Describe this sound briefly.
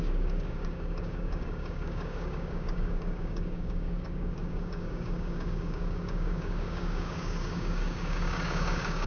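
Tow truck's engine running steadily at low speed as the truck is moved a short way.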